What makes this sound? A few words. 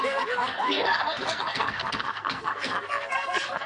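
laughter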